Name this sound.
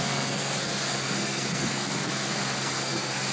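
boat engine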